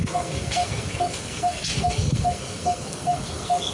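A single short note repeated evenly, about two and a half times a second, like an unseen bird's call in the trees, with a few faint clicks and low rustles among the branches.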